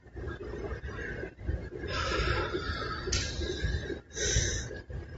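Several short breaths close to the microphone, starting about one and a half seconds in, the loudest near the end, over a steady low hum and a faint steady tone.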